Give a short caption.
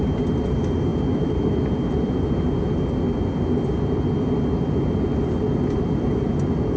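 Steady cabin noise inside an Airbus A321neo airliner in flight: a dense, even rumble of engine and airflow that stays unchanged.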